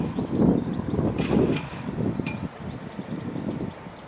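Gusty wind buffeting the microphone in uneven low rushes, with three or four short metallic clicks between about one and a half and two and a half seconds in.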